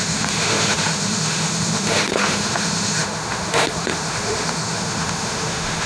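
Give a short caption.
Sharp pops of a baseball meeting a flat pancake training glove during ground-ball fielding drills, six in all, two of them in quick pairs, over a steady outdoor hiss.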